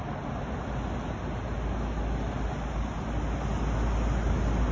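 Steady city road-traffic noise with a deep rumble from wind buffeting the microphone, slowly getting louder.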